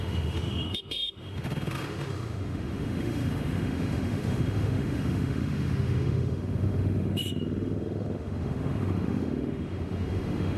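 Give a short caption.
A procession of motorcycles riding past one after another, their engines running continuously. Horns toot several times, in short high blasts.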